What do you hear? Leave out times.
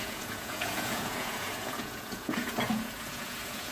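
Wooden spoon stirring a simmering, watery cucumber and dried-fish curry in a pot, which has cooked down in the water the cucumber released.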